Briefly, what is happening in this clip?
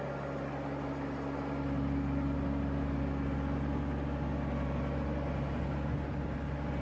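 Tamrock Ranger 500 hydraulic crawler rock drill running: a steady drone from its diesel engine and hydraulics.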